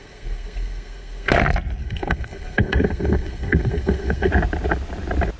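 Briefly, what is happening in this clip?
Speargun fired underwater.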